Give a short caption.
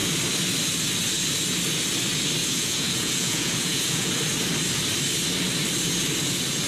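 Twin-turbine Airbus H145 (EC145 T2) helicopter running on the ground with its main rotor turning: a steady, high turbine whine over the noise of the rotor and fenestron.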